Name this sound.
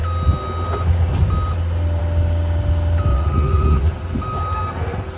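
backup alarm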